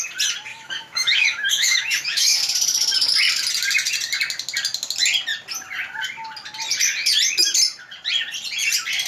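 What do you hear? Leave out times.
Many small caged birds chirping and calling together in an aviary, a busy, overlapping high-pitched chatter that never lets up.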